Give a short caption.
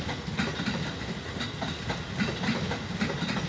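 KRL electric commuter train passing, its wheels clattering over rail joints in a run of repeated clicks over a steady low rumble.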